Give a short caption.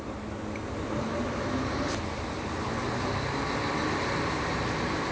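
Terex AC250-1 mobile crane's hydraulic outrigger beam extending under power.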